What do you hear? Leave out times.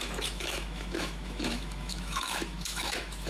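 A person biting and chewing hard ice.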